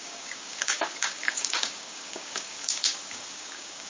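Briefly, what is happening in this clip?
Small dog chewing a hard treat: irregular sharp crunches.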